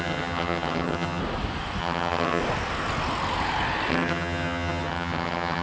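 Cars passing on the road alongside: tyre and engine noise that swells as a car goes by midway, over a steady low rumble.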